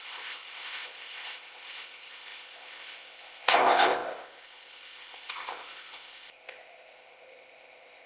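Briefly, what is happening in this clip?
Soy sauce hitting a hot nonstick pan of cauliflower fried rice: a loud, steady sizzle.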